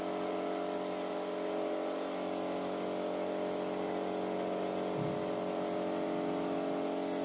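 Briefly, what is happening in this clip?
Small portable air compressor running steadily, with the hiss of a paint spray gun spraying melamine wood polish.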